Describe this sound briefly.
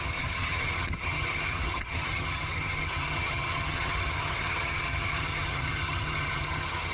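Quad (ATV) engine running steadily while riding a dirt trail, with a few sharp knocks.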